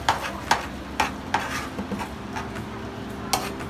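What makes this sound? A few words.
spoon in pan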